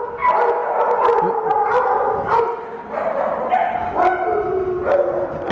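Many shelter dogs in kennels barking at once, short sharp barks overlapping one another without a break.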